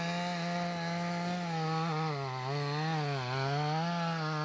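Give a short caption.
Two-stroke chainsaw running at high revs while cutting into a tree trunk near its base.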